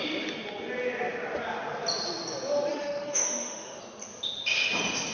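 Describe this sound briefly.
A basketball bouncing on a gym court, with many separate thuds scattered through the play. Players' voices call out indistinctly over them, and the sound echoes in the large hall.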